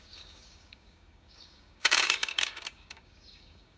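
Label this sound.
metal parts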